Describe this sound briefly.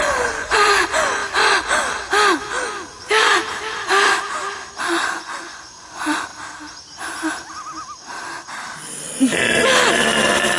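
A frightened woman's gasping breaths.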